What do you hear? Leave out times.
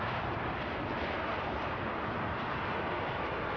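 Jet airliner's engines.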